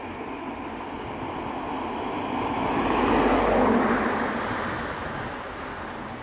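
A motor vehicle passing: its engine and road noise swell to a peak about halfway through and then fade away.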